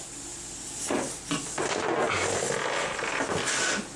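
A helium balloon's rubber neck worked at the mouth: rubbing, squeaking and small knocks of the balloon against lips and fingers, with a bright breathy hiss of air near the end.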